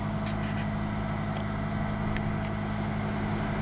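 Engine idling steadily, a low even hum, most likely the yard crane's engine left running after it has lowered the mast.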